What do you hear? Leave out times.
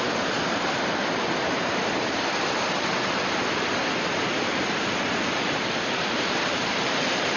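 Ocean surf washing onto the beach: a steady roar of breaking waves that swells and eases a little now and then.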